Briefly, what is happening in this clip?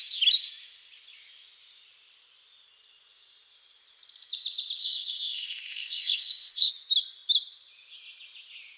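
A small songbird singing.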